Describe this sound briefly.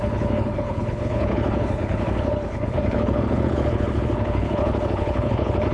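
Adventure motorcycle's engine running as it is ridden along a deep-sand dirt road, with clattering from the bike.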